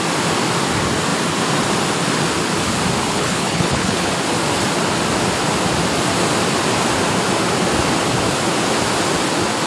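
Sea surf breaking and washing against a rocky shore, a steady rush with no distinct single waves standing out.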